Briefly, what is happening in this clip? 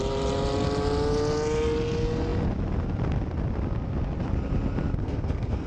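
Gentry Cobra race car's engine at racing speed, heard from the open cockpit with heavy wind rush on the microphone.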